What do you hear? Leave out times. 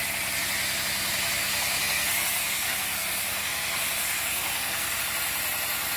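Diesel engine driving a log band sawmill, running steadily at a constant speed.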